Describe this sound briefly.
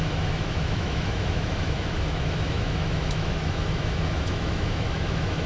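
Steady cockpit noise of an Airbus A320 waiting on the ground, its engines at idle, a constant low hum with an even hiss above it.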